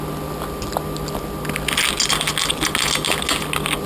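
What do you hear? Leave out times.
Puppy chewing and crunching dry kibble from a stainless steel bowl.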